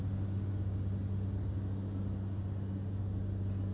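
A steady low hum, unchanging, over a faint even background noise.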